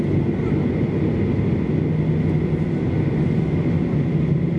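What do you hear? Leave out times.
Cabin noise beside the wing of a Boeing 737-800, its CFM56 jet engines running steadily at ground idle: a constant low drone with a thin, steady high whine over it.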